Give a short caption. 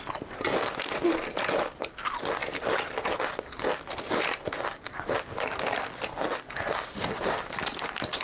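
Close-miked crunching and chewing of a crisp snack, with the sharp clicks and crinkles of a thin clear plastic tray being handled. The clicks come irregularly and thickly throughout.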